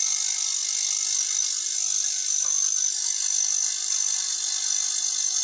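Ultrasonic cleaner running, its bath holding a two-stroke engine cylinder: a steady high-pitched hiss with a faint whine.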